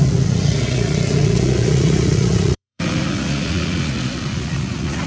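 A motor engine running steadily with a low, even hum. It cuts out briefly about two and a half seconds in, then carries on.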